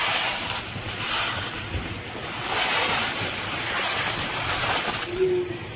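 Coarse salt pouring from a plastic bag onto a fish in a glass baking dish: grains hissing and the bag crinkling, in several rushes, as the fish is packed in a salt crust.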